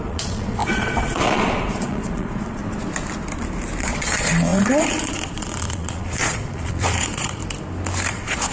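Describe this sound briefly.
Hands handling small decorative roses and a polystyrene ball.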